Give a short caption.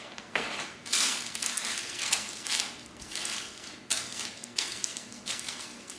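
Hands kneading bread dough on parchment paper: a run of irregular rustles and crinkles as the paper shifts under each push of the dough.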